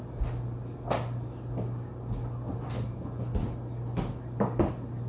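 Scattered light knocks and clicks of household handling in a kitchen, about nine spread unevenly and the loudest just before the end, over a steady low hum.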